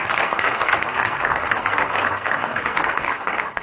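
An audience clapping, a dense, steady round of applause that dies away at the end.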